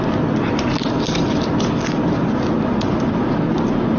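Thin plastic wrapping being peeled by hand off a roll of washi tape: faint crinkling with a few sharp crackles, around a second in and again about three seconds in.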